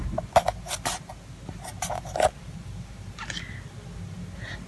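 A few light knocks and scrapes over the first two and a half seconds, then faint steady room hum.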